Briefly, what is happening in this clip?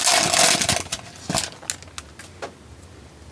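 Foil wrapper of an Upper Deck hockey card pack crinkling and being torn open by hand.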